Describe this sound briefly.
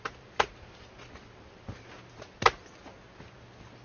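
Wet mud slapped and pressed by hand onto a hut's log wall: about six short, sharp slaps at irregular intervals over a faint, quiet background.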